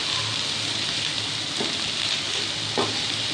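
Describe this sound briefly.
Ground beef keema and onion-tomato masala sizzling steadily in oil in a frying pan while being stirred with a wooden spoon, with scattered knocks and scrapes of the spoon against the pan.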